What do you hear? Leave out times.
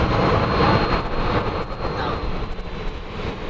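Boeing 777 jet engines heard at a distance as the airliner slows on the runway after landing.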